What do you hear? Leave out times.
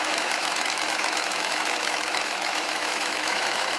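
Supercharged engine of a two-wheel-drive pulling car idling steadily.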